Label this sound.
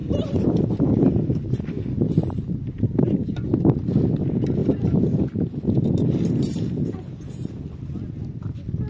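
voice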